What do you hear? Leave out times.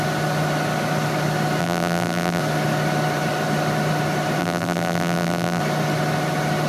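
Steady machinery hum inside a wind tunnel test section: a constant low drone with a few higher steady tones over an even hiss, with no change in speed or level.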